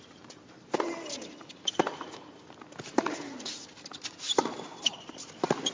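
Tennis rally on a hard court: racket strings striking the ball back and forth, five sharp hits about a second apart.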